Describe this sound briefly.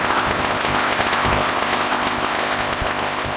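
Heavy rain falling steadily on a wet paved street.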